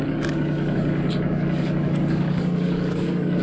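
Passenger elevator cabin travelling down, a steady low hum with a few light clicks.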